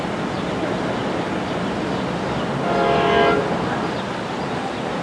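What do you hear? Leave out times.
NJ Transit train horn sounding as the train approaches.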